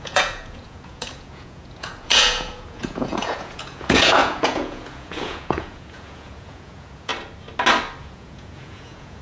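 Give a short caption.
Plastic packaging rustling and crinkling while white metal wire-mesh organizer parts are unwrapped, with a string of separate knocks and clatters as the metal pieces are handled and set down on a wooden table.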